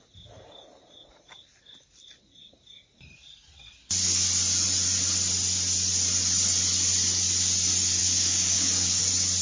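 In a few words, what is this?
paint sprayer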